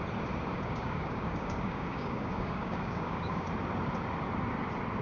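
Concrete mixer truck running steadily, its engine and rotating drum giving a constant mechanical din with a low hum while it discharges concrete down its chute.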